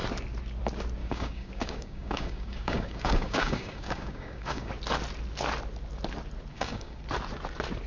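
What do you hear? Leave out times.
Footsteps of a hiker walking quickly downhill on a leaf-covered dirt and stone trail, an irregular run of crunching steps.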